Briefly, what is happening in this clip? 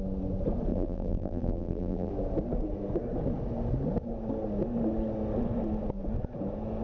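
Jet ski engine running and revving up and down as the craft runs over choppy water.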